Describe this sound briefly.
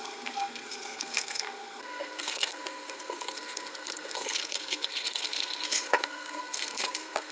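Irregular light clicks, taps and rustles of hands handling foam-board airframe parts and a thin wire on a cutting mat, over a faint steady hum.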